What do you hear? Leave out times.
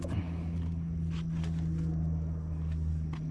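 A steady low engine drone whose pitch sinks slowly, with scattered sharp clicks and rustles over it.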